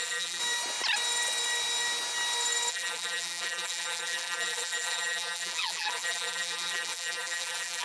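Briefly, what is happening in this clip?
Surface grinder running with a steady whine from the wheel spindle and hiss.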